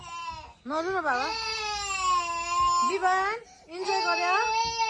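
A toddler crying in two long, loud wails. The first starts about a second in; after a short break the second begins about four seconds in and keeps going.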